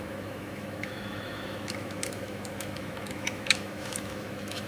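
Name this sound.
hand tool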